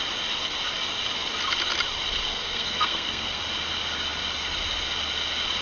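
Steady outdoor ambience dominated by a continuous high-pitched insect chorus, with a few faint clicks about one and a half seconds in.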